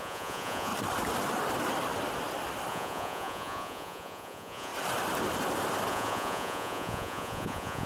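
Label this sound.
waves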